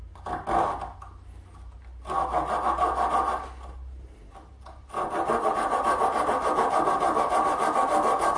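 Jigsaw blade held in a hand handle sawing a wooden dowel by hand: a short stroke, then a longer pass, then steady fast back-and-forth sawing from about five seconds in.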